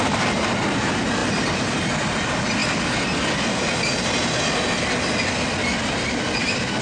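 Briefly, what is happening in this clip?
Empty intermodal well cars of a freight train rolling past, a loud steady rumble of steel wheels on rail.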